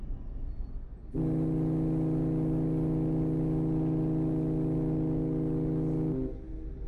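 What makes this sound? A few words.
ship horn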